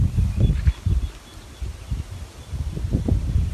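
Wind buffeting an outdoor microphone: an uneven low rumble, strongest in the first second and fainter after that.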